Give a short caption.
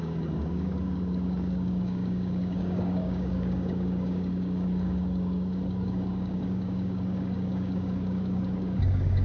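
Semi-truck's diesel engine running, heard from inside the cab as the truck moves slowly.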